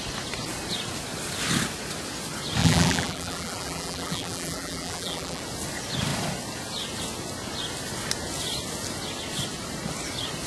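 Outdoor paddock ambience: a steady hiss of background noise with a brief louder burst of low rushing noise about two and a half seconds in, and short high chirps repeating through the second half.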